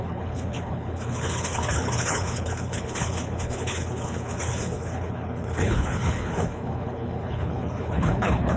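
A foil-covered baking pan being put into an oven: several knocks and clatter from the oven door and rack, the loudest late on, over a steady low hum.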